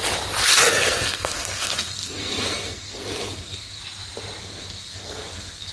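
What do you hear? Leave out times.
Footsteps and rustling in grass strewn with dry leaves.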